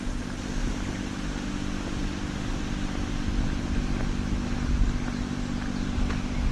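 A vehicle engine running with a steady low hum, over a low rumble.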